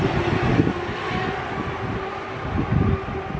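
City street traffic noise: a steady mechanical hum over a low rumble of passing vehicles, with a couple of louder surges around the middle, cutting off abruptly at the end.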